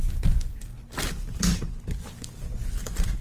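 A sealed cardboard shipping case being handled and turned over on a table, giving a few dull knocks and thumps, the loudest about one and a half seconds in.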